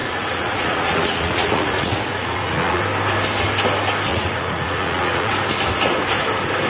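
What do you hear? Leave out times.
Rat glue trap making machine running: a steady mechanical clatter over a low hum, with frequent sharp clicks and clacks from its moving parts.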